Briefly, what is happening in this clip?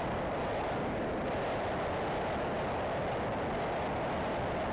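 Motorcycle riding at a steady speed: a loud, unbroken rush of wind and road noise over the engine, with no gear changes or revving.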